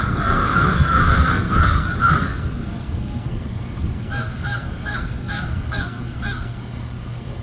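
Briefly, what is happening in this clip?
A bird calling.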